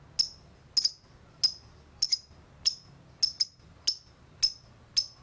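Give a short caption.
Lovebird calling.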